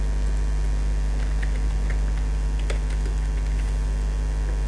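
Typing on a computer keyboard: a short run of key clicks starting about one and a half seconds in, over a steady electrical mains hum.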